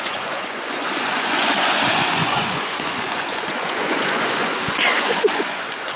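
Small waves washing onto a sandy beach, a steady watery rush, with a dog's feet splashing through the shallow edge of the surf. A sharp knock a little after four and a half seconds in.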